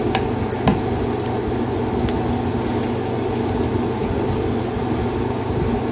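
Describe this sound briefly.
Fingers handling and peeling a toy doll's small mask accessory from its paper wrapping.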